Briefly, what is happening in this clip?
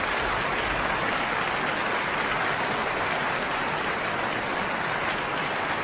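Large audience applauding steadily, a dense even clapping that neither builds nor dies away.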